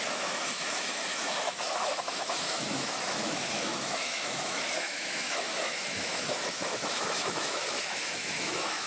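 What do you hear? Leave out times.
High-pressure washer jet spraying onto a car's bodywork: a steady, loud hiss of water that dips briefly a few times as the lance moves.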